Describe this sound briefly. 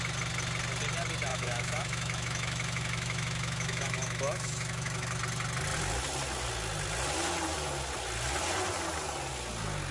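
Daihatsu Taft GT's four-cylinder diesel engine idling steadily and crisply, a healthy-sounding idle.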